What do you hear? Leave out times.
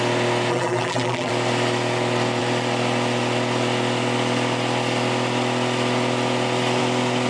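Pickup truck engine held at steady high revs during a burnout, one constant pitch throughout.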